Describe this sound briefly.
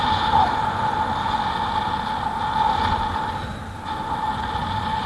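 E-bike on the move.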